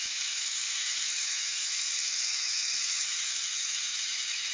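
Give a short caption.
Mini belt grinder running steadily, its abrasive belt grinding a flat steel bar pressed against the platen: a constant loud, high hiss with a faint steady whine underneath.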